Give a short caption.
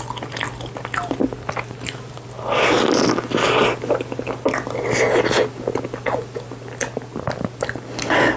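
Close-miked eating of soft cake-like bread dipped in whipped cream: wet bites and steady chewing with small mouth clicks.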